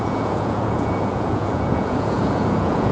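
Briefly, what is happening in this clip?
Road traffic at a busy multi-lane intersection: a steady mix of car and truck engines and tyre noise.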